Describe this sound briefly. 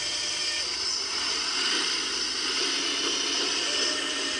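The electric motors of an RC model Liebherr LR 634 crawler loader whine in spurts as it drives and works its bucket.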